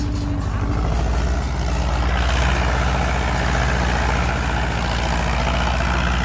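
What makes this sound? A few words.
combine harvester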